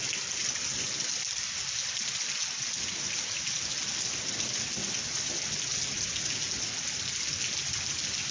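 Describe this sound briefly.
Heavy rain falling steadily, a dense even hiss.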